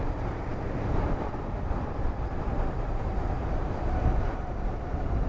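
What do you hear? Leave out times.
Royal Enfield Interceptor 650's parallel-twin engine running steadily while riding, with a dense rushing noise over it.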